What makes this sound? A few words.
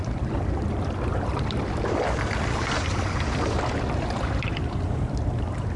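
sea waves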